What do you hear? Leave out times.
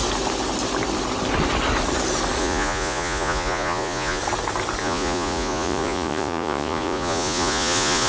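Food frying in a hot pan: a few knocks of utensils on cookware.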